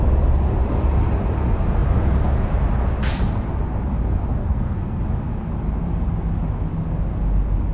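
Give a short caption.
City street traffic with a steady low rumble of passing engines.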